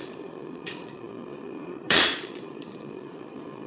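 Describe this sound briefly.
Hand hammer striking the steel top die of a blacksmith's guillotine tool, forging hot steel held in tongs.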